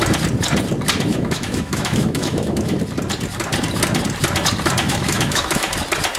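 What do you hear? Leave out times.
Vintage Lister single-cylinder stationary engine running steadily, its firing making an even, rhythmic beat.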